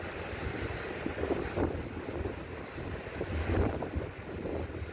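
Boeing 787-8 jet engines rumbling as the airliner slows on its landing rollout, with wind buffeting the microphone in gusts about a second and a half and nearly four seconds in.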